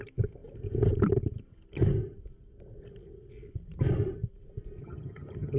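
Muffled surges of water and bubbles around a camera in the sea, five loud surges a second or two apart.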